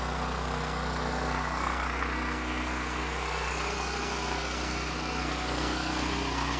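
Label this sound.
generator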